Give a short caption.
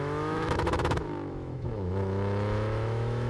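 Car engine accelerating hard through the gears.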